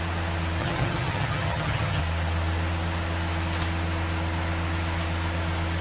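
Side-loader truck running steadily while its hydraulic crane arms move the shipping container: a constant low engine drone with an even hiss. A faint click comes about three and a half seconds in.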